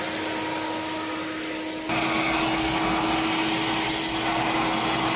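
Vacuum cleaner running steadily with a held hum, its hose sucking at surfaces. About one and a half seconds in, the sound jumps abruptly louder and hissier, then runs on steadily.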